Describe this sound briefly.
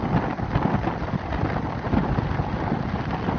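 Strong wind buffeting the microphone in irregular gusts, over the steady wash of rough surf breaking on a rocky shore.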